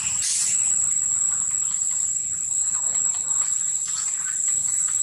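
Insects droning in a steady high-pitched chorus, with one short sharp crackle about half a second in and faint scattered ticks.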